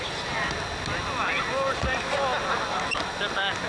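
Indistinct, distant shouts and calls of rugby players on the pitch, with a single dull thump about two seconds in.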